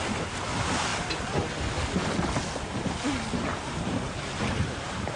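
Strong wind buffeting the microphone over choppy open sea, with water rushing and splashing and a few short sharp slaps.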